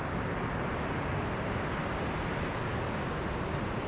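Steady roar of surf breaking, with a low rumble.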